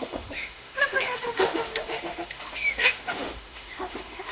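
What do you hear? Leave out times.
A flock of chickens clucking and calling, with several drawn-out calls spread through.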